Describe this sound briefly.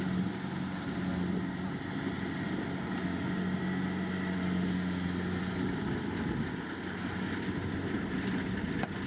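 Kubota DC70 combine harvester working in a rice crop.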